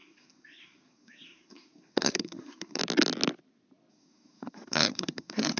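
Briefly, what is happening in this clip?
Bursts of rustling with sharp clicks from handling in a small-animal cage with hay and litter.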